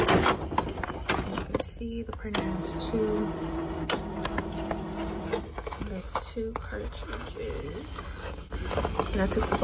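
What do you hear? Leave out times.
A thin plastic shopping bag crinkling and rustling as it is handled, with sharp handling clicks. Later a steady mechanical hum whose pitch shifts in steps comes from the open Canon inkjet printer while it runs.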